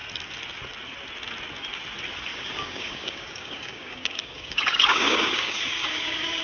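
Running water, a waterfall and stream, as an even hiss that grows louder about four and a half seconds in.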